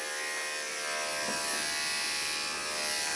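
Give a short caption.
Electric dog grooming clippers running with a steady buzz while clipping a dog's coat.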